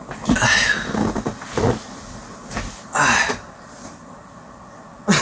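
A man's breathy exhales while he leans far back in a chair, ending in a short vocal grunt that falls in pitch.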